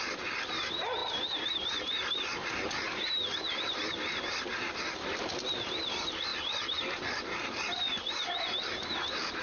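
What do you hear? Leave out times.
Dogtrotter slat treadmill clattering quickly under a running bulldog, with the dog panting.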